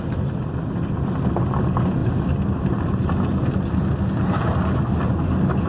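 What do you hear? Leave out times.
Car cabin noise while driving along a wooded road: a steady low rumble of tyres and engine, with a few faint ticks.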